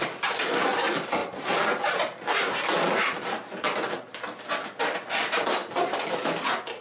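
Inflated latex twisting balloons squeaking and rubbing against each other in irregular strokes as they are wrapped, twisted and tied together by hand.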